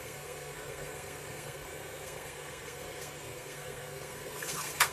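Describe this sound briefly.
A barn owl bathing in a water-filled bathroom sink.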